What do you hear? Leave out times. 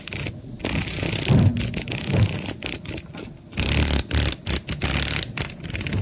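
A captured cicada buzzing in loud, rattly bursts while a katydid eats it: the distress buzzing of a struggling cicada.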